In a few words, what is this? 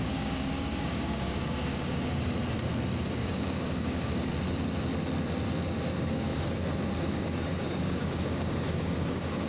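road roller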